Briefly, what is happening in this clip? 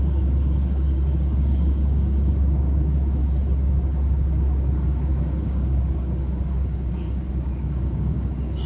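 Steady low road and engine rumble heard inside the cabin of a car driving on a highway, with a few brief, faint high-pitched tones over it.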